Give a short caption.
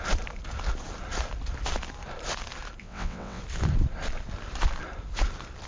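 Footsteps along a narrow dirt path between tea bushes.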